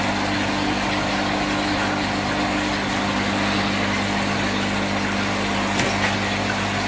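Steady hum of an aquarium's filter and pump motors, with water bubbling and trickling as it returns from the overhead planter-box sumps into the tank.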